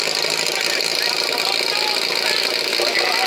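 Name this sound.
fire pump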